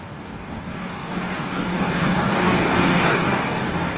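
A large truck passing close by on a highway, its engine hum and tyre noise swelling to a peak about three seconds in, then easing off.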